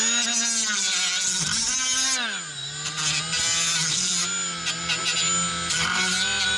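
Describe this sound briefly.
Cordless rotary tool spinning a small wheel against the car's rusty underbody, grinding off rust and old undercoat. Its high whine dips and rises again and again as it is pressed on and eased off, with a scratchy grinding hiss on top.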